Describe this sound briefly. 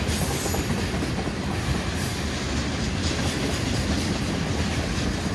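Freight train cars rolling past close by at speed: a steady rumble of steel wheels on the rails, with a few brief high-pitched wheel squeals along the way.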